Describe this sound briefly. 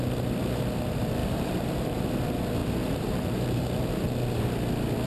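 3W 275cc gasoline engine and propeller of a 60% scale RC Piper Cub running in flight, heard from a camera mounted on the plane, with a steady rush of wind.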